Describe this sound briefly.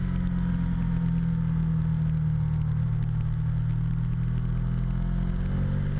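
Ducati motorcycle's V-twin engine running steadily at cruising speed, heard from the rider's seat.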